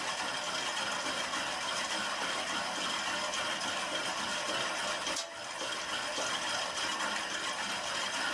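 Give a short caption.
Spinning bike's flywheel and drivetrain whirring steadily under fast pedalling during a hard interval.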